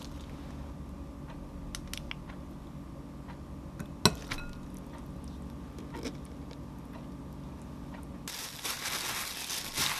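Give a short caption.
Food prep in a glass mixing bowl.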